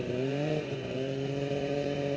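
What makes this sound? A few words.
snowmobile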